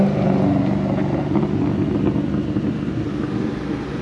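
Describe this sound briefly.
4x4 engines, a Jeep Grand Cherokee and a Mercedes G-Class V8, running in low gear as they crawl down a steep dirt track.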